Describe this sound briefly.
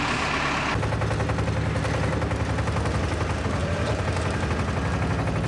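Vehicle engine running with a fast, even rattling beat, heard from inside the cab.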